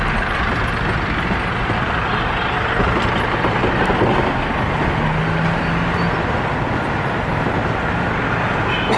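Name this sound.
vehicle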